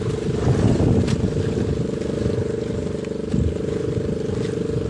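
Boat engine running steadily, an even drone with a few faint clicks over it, the clearest about a second in.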